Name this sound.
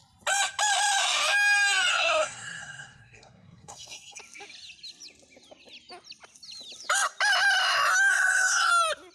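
rooster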